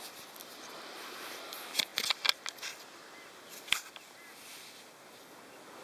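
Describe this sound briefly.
Camera handling noise.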